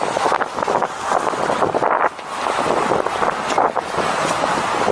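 Wind buffeting a handheld camera's microphone outdoors, in irregular gusts over a steady outdoor rumble.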